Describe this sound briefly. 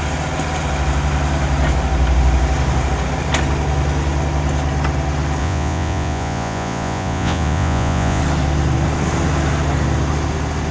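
Cat 305.5E2 mini excavator's diesel engine running steadily as it digs, with scattered clanks and knocks from the work.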